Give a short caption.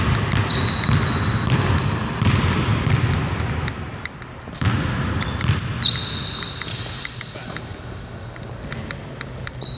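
A basketball bouncing on an indoor gym court during a pickup game, a scatter of sharp bounces, mixed with short high-pitched sneaker squeaks on the floor.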